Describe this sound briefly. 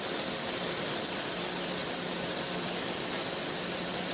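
Steady hiss of a compressed-air paint spray gun applying paint in a spray booth, with a low steady hum underneath.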